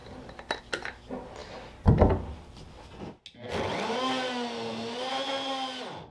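Clicks and a heavy thump as the parts are set on the polyethylene tank, then, about three and a half seconds in, a router spins up and runs for about two and a half seconds, spinning a plastic tank fitting against the tank to friction spin-weld it in. The motor's pitch sags slightly under the load, falls as it stops, and the sound cuts off suddenly.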